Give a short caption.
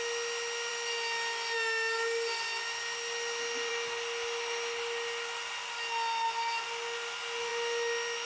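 Cordless Milwaukee laminate trim router running at full speed with a steady high whine, its bit shaving wood screw plugs flush. The tone dips and wavers briefly a few times as the bit cuts.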